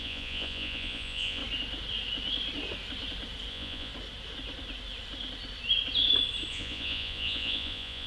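Woodland ambience: a steady high insect drone, with birds chirping, loudest about five and a half seconds in, over a low buzz of honey bees flying around the hives.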